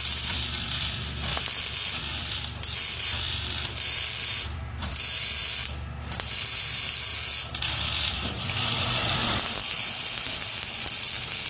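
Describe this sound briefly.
MIG welder arc crackling in rapid bursts while a straight pipe is welded onto a car's exhaust pipe, stopping briefly several times between welds.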